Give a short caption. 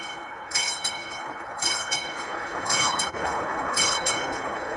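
Level-crossing warning bell of an AŽD 71 signal, a classic electric striking bell, ringing in a steady repeated rhythm, each stroke ringing on. The crossing is active, warning of an approaching train.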